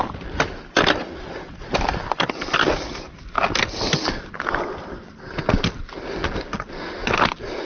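A hiker's footsteps on a rocky trail: boots scuffing and crunching on loose stones, with trekking-pole tips clicking against rock, in an irregular walking rhythm.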